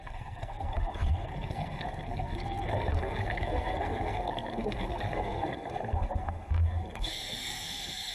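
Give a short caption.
Scuba diver breathing through a regulator underwater.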